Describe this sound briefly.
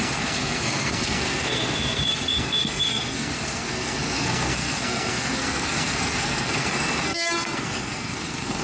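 Diesel engine of a loaded lorry running at low speed as it crawls through mud and potholes.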